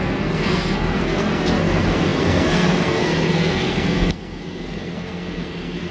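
A vehicle engine idling steadily, a low hum under a wash of noise. Its level drops suddenly a little over two-thirds of the way through and then holds there.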